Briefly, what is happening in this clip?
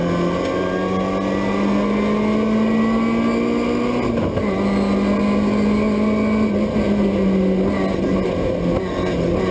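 BMW E36 rally car engine at race pace, heard from inside the stripped cabin. The engine note holds high and drops sharply several times before climbing again, as the revs fall on gear changes and lifts.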